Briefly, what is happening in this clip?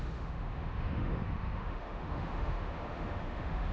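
Outdoor street ambience: wind rumbling on the microphone over the steady noise of road traffic.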